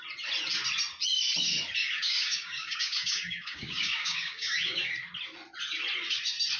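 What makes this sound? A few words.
budgerigar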